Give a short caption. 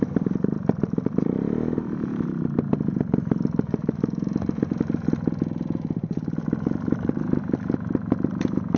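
Trials motorcycle's single-cylinder engine running at low revs while picking its way over rough ground.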